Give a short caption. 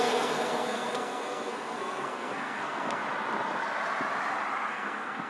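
Steady engine and road noise inside a moving vehicle's cabin, slowly growing quieter.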